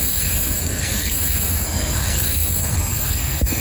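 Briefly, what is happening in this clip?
Outdoor ambience with a steady low rumble.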